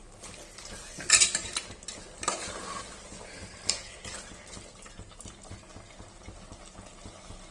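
Country chicken pieces sizzling in masala in an aluminium pressure cooker while a metal spoon stirs them, scraping against the pot. Louder scrapes come about a second and a half, two and a half, and four seconds in.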